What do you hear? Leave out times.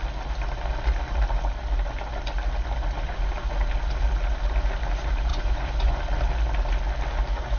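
Pot of beef seaweed soup bubbling on the burner with a steady low rumble.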